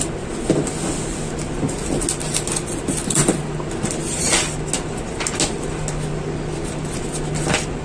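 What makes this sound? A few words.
tape measure handling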